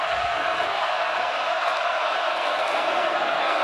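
Steady noise of a large stadium crowd at a football game, an even wash of many voices.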